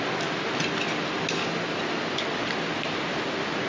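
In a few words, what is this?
dishes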